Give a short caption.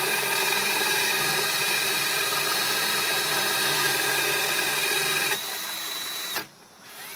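Porter-Cable cordless drill turning a water-cooled diamond hole saw through aquarium glass, a steady whine of several tones as the saw finishes the cut.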